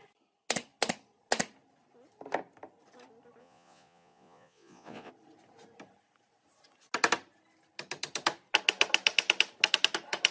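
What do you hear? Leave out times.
Bursts of rapid, sharp clicking and tapping on wood, with a few separate knocks between them, typical of hand work in a woodworking shop.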